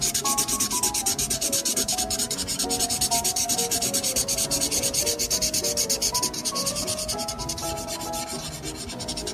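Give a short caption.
Tip of a water-filled magic pen scrubbed rapidly back and forth on a paint-with-water paper page, a fast, steady scratching of felt on paper.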